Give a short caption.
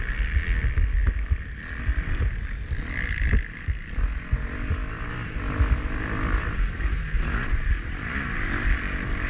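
Motocross dirt bike engine at race pace, revs rising and falling again and again as the rider works the throttle and gears, with heavy wind rumble on the onboard action camera's microphone.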